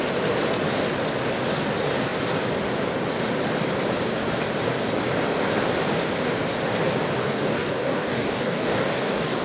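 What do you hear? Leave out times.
Steady rolling noise of a coal train's cars crossing a steel railroad bridge, mixed with wind on the microphone.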